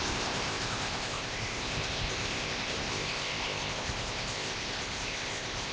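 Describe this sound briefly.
Heavy rain pouring down in a steady downpour: a constant, even hiss with no let-up.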